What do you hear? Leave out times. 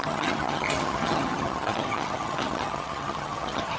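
Narrow-gauge passenger carriages rolling slowly past, their wheels clicking irregularly over the track above a steady rumble.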